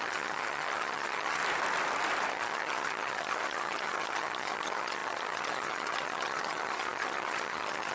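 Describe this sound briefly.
Congregation applauding.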